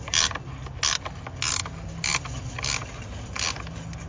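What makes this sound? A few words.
ratchet wrench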